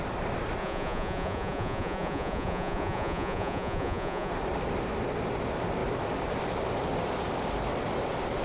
Après une averse. à l'abri d'un rocher en face de la mer.
After a downpour. sheltered from a rock in front of the sea.
April 2019.